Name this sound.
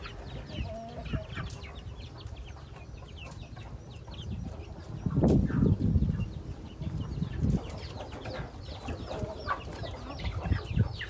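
chicken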